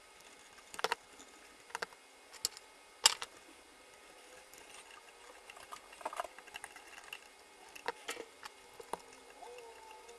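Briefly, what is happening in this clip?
Sparse small clicks and taps of hand tools and component leads being handled while soldering inside a tube-equipment chassis.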